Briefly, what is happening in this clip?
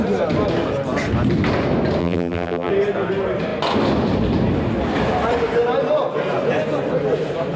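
Nine-pin bowling balls thudding onto the lanes and knocking down pins, several sharp knocks, over constant chatter of voices.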